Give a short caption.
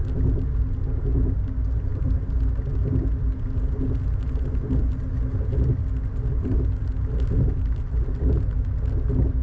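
Inside an Amtrak passenger train running at speed.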